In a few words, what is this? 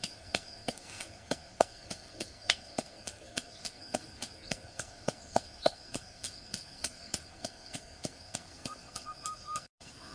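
mortar and pestle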